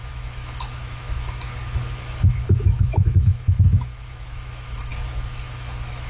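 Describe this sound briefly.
Computer keyboard typing in short bursts of keystrokes, mixed with mouse clicks, as words are entered one at a time; a steady low hum sits under it.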